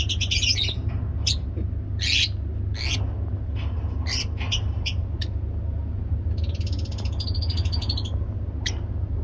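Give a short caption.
Several caged lovebirds chirping and squawking: sharp, high calls, singly and in quick chattering runs, over a steady low hum.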